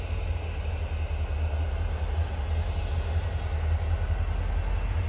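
Union Pacific diesel-electric freight locomotives running at low speed close by, a steady low engine rumble with a constant haze of mechanical noise.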